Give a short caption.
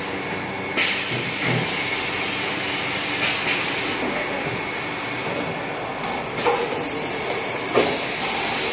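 Bottling-line machinery running.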